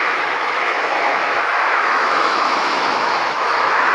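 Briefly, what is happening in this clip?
Steady rushing roar of airliner jet engines at taxi power, even and unbroken.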